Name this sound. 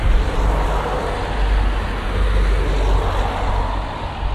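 vehicle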